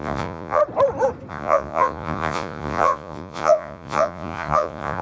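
Working kelpie barking over and over in short, sharp barks, several a second at times, while moving sheep off a truck.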